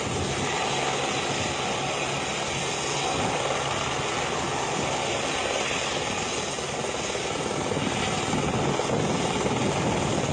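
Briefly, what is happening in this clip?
Army rescue helicopter running steadily: loud rotor and engine noise that barely changes throughout.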